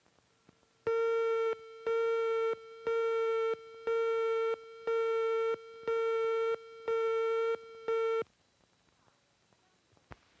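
Countdown beeps on a film leader's soundtrack: eight steady, buzzy tone beeps about a second apart, the last one cut short.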